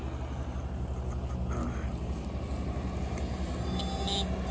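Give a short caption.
Bobcat skid-steer loader's engine running steadily, growing slowly louder as it drives up carrying straw bales.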